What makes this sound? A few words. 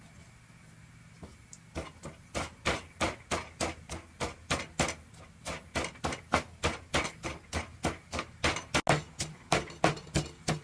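mortar and pestle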